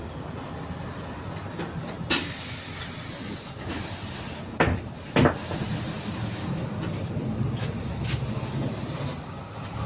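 Pneumatic tyre changer letting out a short burst of air hiss. Then two loud knocks about half a second apart as the car wheel is handled off the machine, and another knock near the end, all over a steady low rumble.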